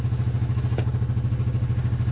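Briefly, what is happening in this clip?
Four-wheeler (ATV) engine running steadily at low speed, with a few clicks and clatter.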